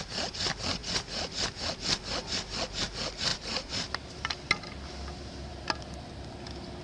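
Bow drill: the wooden spindle rasping in the fireboard as the bow is drawn back and forth, about four strokes a second, while the hearth smokes from the friction heat. The strokes stop about four seconds in, followed by a few sharp wooden clicks.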